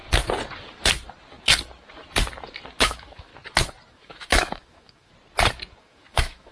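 Firewood being chopped with an axe: about ten sharp blows, evenly spaced a little under a second apart.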